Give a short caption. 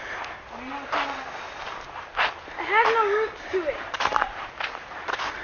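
Footsteps of a person walking up a dirt forest trail, steps landing unevenly.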